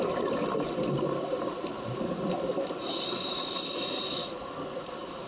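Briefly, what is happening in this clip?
Scuba diver breathing through a regulator underwater: short hissing inhalations alternate with longer bubbling exhalations, about five breaths in slow, even rhythm.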